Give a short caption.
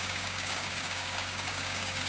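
Sugar cane harvester's engine running steadily under load as the machine cuts through standing cane, with a dense rattle and crackle of stalks being cut and fed through.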